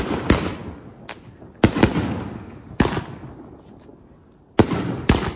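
Aerial fireworks bursting overhead: about eight sharp bangs, each trailing off in a fading echo. Five come in the first half, then a quiet gap of more than a second, then a final cluster of three.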